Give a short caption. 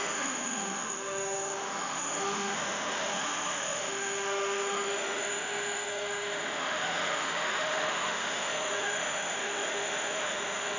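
Align T-Rex 500 electric RC helicopter running: a steady high motor-and-gear whine over a steady rotor hum.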